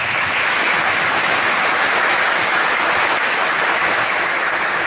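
Audience applauding, a dense, steady clapping that dies down near the end.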